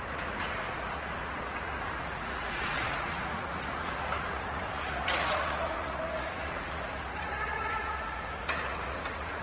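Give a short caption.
Ice hockey game in a rink.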